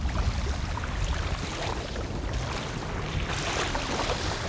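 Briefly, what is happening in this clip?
Shoreline ambience: wind rumbling on the microphone over a wash of water against rocks.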